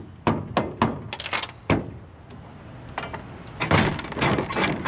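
Semi-trailer rear-door lock rods and latch hardware clanking as they are worked by hand and with a rubber mallet: a series of sharp metal knocks and rattles, thickening into a quick clatter about three and a half seconds in.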